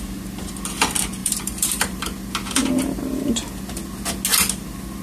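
Scattered sharp clicks and light taps of a screwdriver and small parts being handled inside an all-in-one PC's metal chassis, the sharpest click about four and a half seconds in, over a steady low hum.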